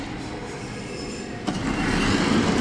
Prague, Czech Republic - Lucerna Passage
sound situation inside the Lucerna Palace passage system